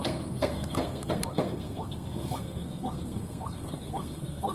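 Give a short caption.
White-breasted waterhen call played from an audio caller set beneath a decoy.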